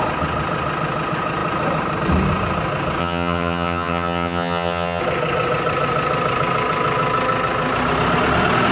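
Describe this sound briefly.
A truck engine idling steadily, with a held tone over the drone.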